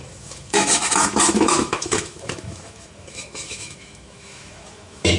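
Stainless-steel plates clinking and scraping as wet tomato pieces are tipped and spread onto a steel thali. A quick run of clatter lasts about a second and a half, then a shorter burst comes near the end.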